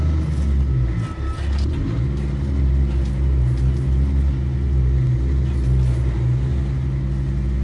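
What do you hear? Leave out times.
Kenworth C500 winch truck's diesel engine pulling hard.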